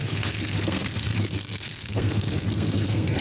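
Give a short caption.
Steady hiss with a low hum underneath and a few faint ticks: supermarket background noise.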